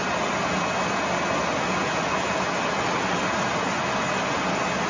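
Sawmill machinery running with a loud, steady din and a low hum underneath, while the log carriage moves toward the saw; no cut is heard yet.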